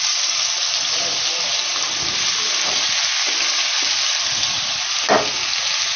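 Sliced onions sizzling steadily in hot mustard oil in a kadai. One sharp knock sounds about five seconds in, with a couple of fainter clicks near the end.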